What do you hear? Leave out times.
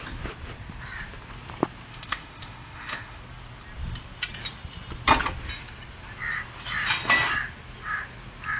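Scattered metallic clinks and knocks of a hand tool working on a truck diesel engine block.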